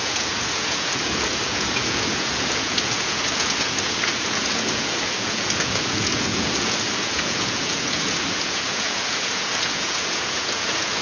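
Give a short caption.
Heavy thunderstorm rain pouring steadily.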